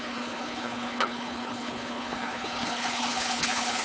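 Combustion-air blower of a homemade gasifying outdoor wood boiler running with a steady hum, a little louder near the end. A single sharp click comes about a second in.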